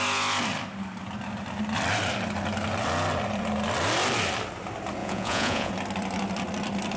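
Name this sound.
truck engine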